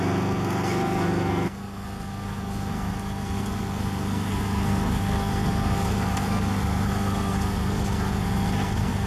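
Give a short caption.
A fishing boat's engine running steadily, its drone changing abruptly a few times.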